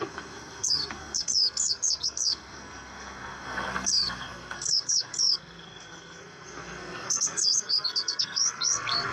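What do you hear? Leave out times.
A buxtoni white-eye (pleci) singing.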